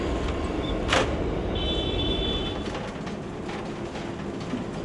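Low street rumble as a Citi Bike rolls along, with a sharp clack about a second in and a short high squeal around two seconds in.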